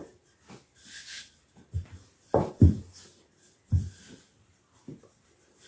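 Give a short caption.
Wooden rolling pin rolling out dough on a floured countertop: irregular soft thumps and knocks as the pin is pressed, rolled and set back onto the dough.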